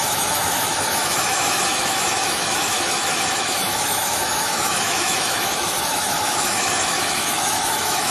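Hand-held hair dryer blowing on its hot setting, heating a phone's glass back cover to soften the adhesive underneath. It makes a steady rush of air with a faint motor hum and is switched off near the end.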